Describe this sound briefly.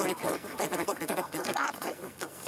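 A flock of white ibises calling close by: a dense run of short, low, nasal honks, some overlapping.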